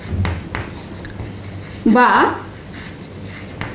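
Chalk writing on a chalkboard: a run of short taps and scrapes as letters are written.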